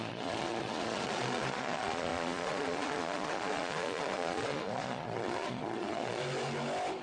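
Monster truck engine revving hard: a few quick swings in revs, then held high and nearly steady for several seconds. The engine note drops away suddenly near the end.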